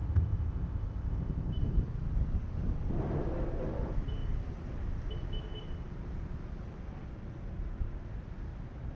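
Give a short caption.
Street traffic: a steady rumble of passing motorbike and car engines.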